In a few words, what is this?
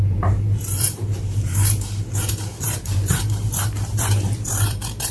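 scissors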